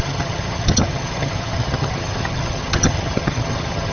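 Computer mouse button clicked twice, about a second in and again about three seconds in, each click heard as a quick double tick of press and release. A faint low hum sits underneath.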